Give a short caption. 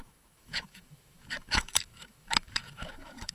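Irregular sharp clicks and knocks, heard through an underwater camera, as a walleye strikes a trolled double hatchet worm harness.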